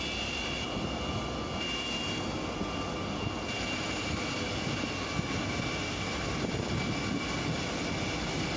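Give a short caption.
Antonov An-225 Mriya's six Progress D-18T turbofan engines running as the giant jet taxis: a loud, steady jet roar with high whining tones over it.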